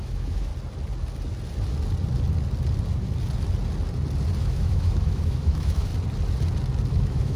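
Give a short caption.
Car driving on a wet road in rain, heard from inside the cabin.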